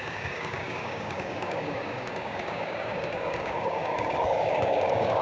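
Model trains rolling past close by on the layout's track: a steady rumble of wheels on rail with faint clicking. It grows louder over the last couple of seconds as a locomotive and freight cars pass.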